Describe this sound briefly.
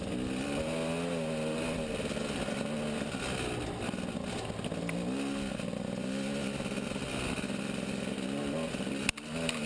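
Gas Gas EC300 single-cylinder two-stroke enduro engine revving up and down over and over under load as the rider works the throttle up a rough trail.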